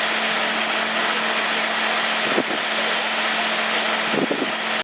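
Dredge crane barge's engine running as a steady low hum under a steady hiss of wind and sea, with two brief bumps; the sound cuts off suddenly about five seconds in.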